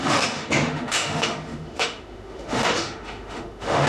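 A run of sharp knocks and clattering, about eight in all at uneven intervals, from kitchen objects being handled.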